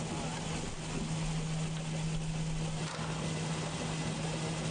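Grain bin machinery running steadily: a constant low motor hum over an even rushing noise.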